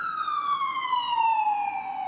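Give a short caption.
Ambulance siren on a wail cycle.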